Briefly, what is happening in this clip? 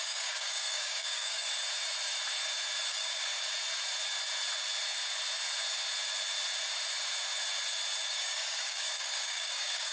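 Steady, even background hiss with a few faint high whines.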